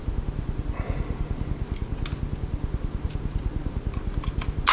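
Light plastic handling clicks from a Logitech G903 mouse being turned over in the hand, then, about four and a half seconds in, one sharp click as its magnet-held weight cover snaps back into place.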